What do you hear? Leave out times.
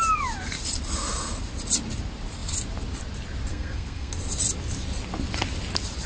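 Very young kitten mewing.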